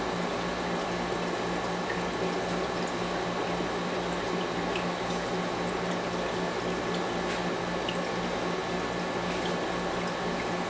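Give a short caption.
Aquarium water trickling and splashing steadily from the tank's filter circulation, over a constant low hum.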